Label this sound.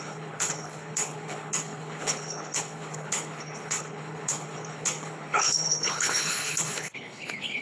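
metronome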